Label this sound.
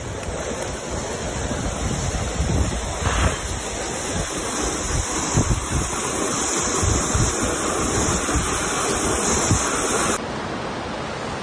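hammer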